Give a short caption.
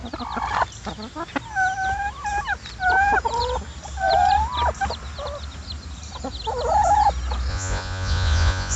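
Chickens clucking in short two-note clucks.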